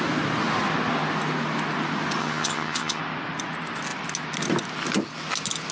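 Steady outdoor background noise, then a quick run of clicks and clunks, loudest about five seconds in, as a car door is unlatched and swung open.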